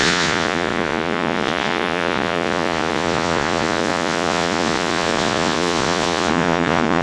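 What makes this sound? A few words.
creek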